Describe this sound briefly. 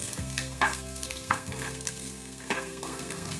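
Sliced sausage and scrambled egg frying and sizzling in a nonstick pan.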